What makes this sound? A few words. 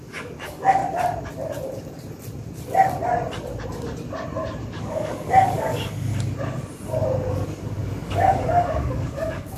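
dog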